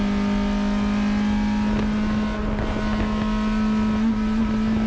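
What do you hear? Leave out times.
Toyota AE86 Corolla's 4A-GE twin-cam four-cylinder engine pulling hard at high revs.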